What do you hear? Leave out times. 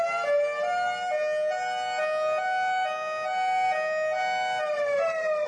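Miniature 3D-printed Thunderbolt 1003 civil-defense siren sounding two full wail cycles.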